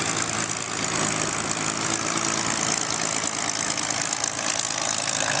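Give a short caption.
Several Supermarine Spitfires taxiing, their V12 piston engines running steadily at low power.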